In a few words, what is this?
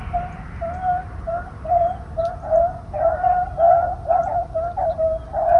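hounds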